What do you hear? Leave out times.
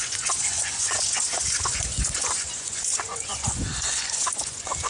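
Farmyard chickens clucking and calling in short scattered sounds.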